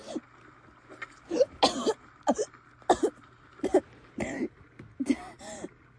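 A woman coughing and gasping in a dozen or so short, uneven bursts over a faint steady background ambience.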